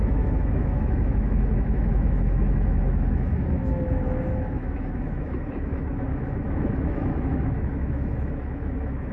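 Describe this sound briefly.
Scania S580's V8 diesel engine running as the truck rolls slowly at low speed, heard from inside the cab as a steady low rumble.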